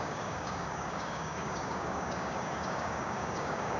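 Background ambience during a moment of silence: a steady low hiss with a faint thin high tone and faint high ticks, a couple a second.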